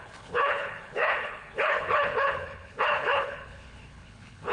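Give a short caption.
Dog barking at a cow.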